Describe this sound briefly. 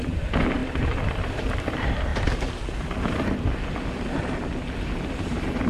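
Wind buffeting the camera microphone over the rumble and crunch of mountain bike tyres rolling fast down a rocky, gravelly dirt trail, with the bike rattling in many quick knocks over the bumps.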